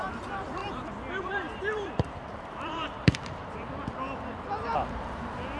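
Footballers shouting short calls to each other across the pitch, with two sharp thuds of the ball being kicked, a bit over two seconds in and again about a second later; the second kick is the loudest sound.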